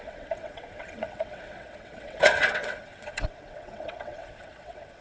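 Underwater sound of an underwater hockey scrum, heard through a submerged camera: a steady hum with scattered sharp clicks and knocks, and a loud half-second rush of water noise about two and a half seconds in.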